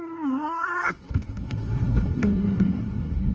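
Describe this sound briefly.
A cat yowling in long, wavering calls.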